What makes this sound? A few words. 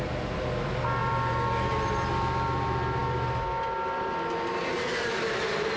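motorcycle engine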